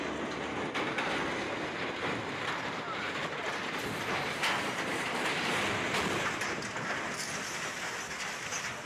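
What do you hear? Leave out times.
Floating dry dock and its crane collapsing into the water: a loud, steady clattering rumble of metal.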